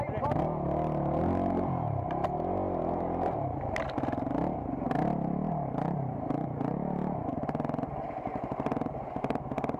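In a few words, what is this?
motorcycle engine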